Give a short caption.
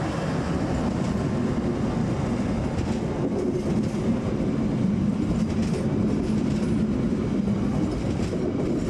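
A KAI CC206 diesel-electric locomotive runs past.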